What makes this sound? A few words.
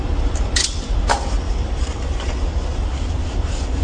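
handling parts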